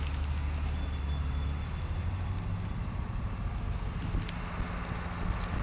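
Open-air safari tour vehicle driving along, a steady low rumble of engine and road noise.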